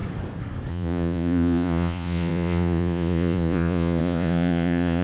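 KTM 125 two-stroke dirt bike engine heard from on the bike, its pitch rising and falling as the throttle is worked. It eases off in the first second, then picks up again and keeps running with small surges.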